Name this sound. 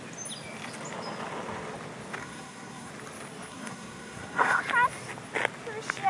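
child voice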